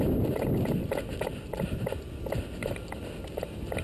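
Quick footsteps on wet concrete, about three steps a second, with a low rumble in the first second.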